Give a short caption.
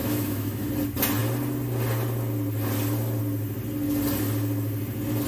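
Ford Mustang engine idling, heard from inside the cabin.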